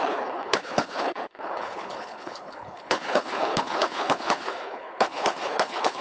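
Pistol shots in rapid competition fire: two quick shots about a second in, a pause of about two seconds, then two fast strings of six or seven shots each, about four shots a second, with a short break between them.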